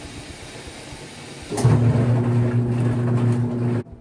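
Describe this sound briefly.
Top-loading washing machine filling with water, a steady rush.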